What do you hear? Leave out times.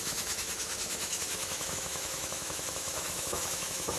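Soup boiling in a stainless-steel pot on a gas burner: a steady hiss with scattered small pops and knocks.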